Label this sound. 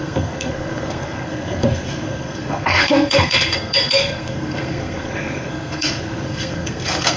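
gas stove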